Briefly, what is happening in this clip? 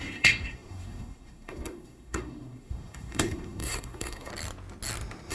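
Jet drill press quill coil return spring housing clicking as it is wound by hand to add spring tension. There is one sharp click.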